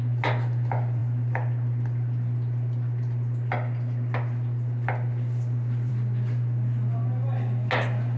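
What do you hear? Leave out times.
Chef's knife chopping kiwi fruit on a plastic cutting board: sharp, irregularly spaced knocks of the blade striking the board, about eighteen in all, over a steady low hum.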